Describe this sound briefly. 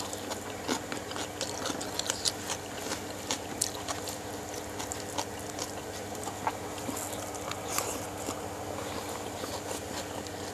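Close-up eating sounds: chewing and small mouth clicks, with scattered light ticks from fingers working rice on a plate, over a steady low hum.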